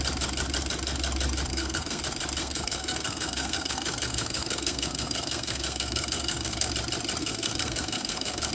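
Homemade tin-can Stirling engine running steadily on concentrated sunlight, its piston and flywheel linkage making a fast, even clatter of many strokes a second.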